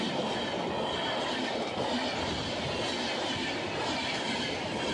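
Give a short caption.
Indian Railways express train passing a level crossing.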